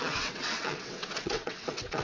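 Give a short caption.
Scissors cutting through a sheet of wrapping paper: the paper rustles and crinkles steadily, with sharp snips of the blades.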